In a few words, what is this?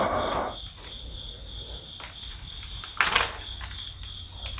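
cricket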